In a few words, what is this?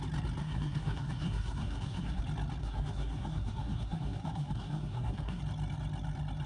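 motorboat engine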